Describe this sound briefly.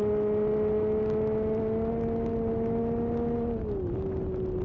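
Triumph Speed Triple's inline-three engine under way at highway speed, heard from the rider's position.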